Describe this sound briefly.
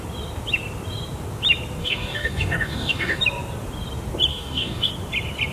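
Birds singing.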